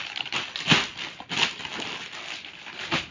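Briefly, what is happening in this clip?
Plastic packaging around folded suit fabric crinkling and rustling as the packs are handled and moved, with several sharper crackles.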